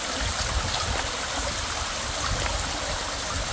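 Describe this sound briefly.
Steady rush of running water, like a garden stream.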